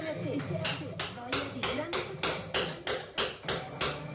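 Hammer and chisel chipping plaster off a stone wall: repeated sharp blows, about three a second from about a second in.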